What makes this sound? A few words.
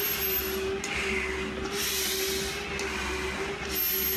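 breathing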